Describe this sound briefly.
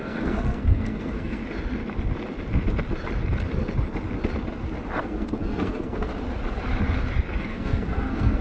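Wind buffeting the microphone over the tyre and trail noise of an electric mountain bike rolling fast down a dirt singletrack.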